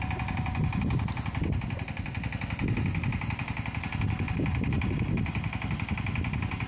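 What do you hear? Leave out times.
Gold Konka concentrator's motor running steadily with a fast buzz and a high whine, though the unit is not turning.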